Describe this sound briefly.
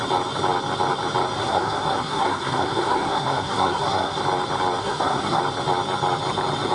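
Chad Valley Auto 2 toy washing machine on its spin cycle: its small motor and plastic gears whirring steadily with a fast, fine rattle.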